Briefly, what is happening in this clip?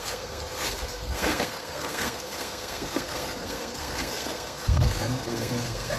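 Clear plastic wrapping crinkling and rustling as it is pulled off a new baby walker.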